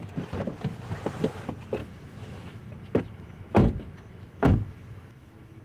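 A car door slammed shut three times in quick succession, the second and third slams the loudest, after some light handling clicks.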